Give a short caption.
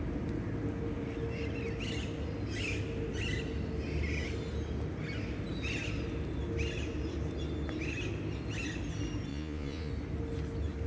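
Small birds chirping in short, repeated calls scattered throughout, over a steady low rumble with a faint constant hum.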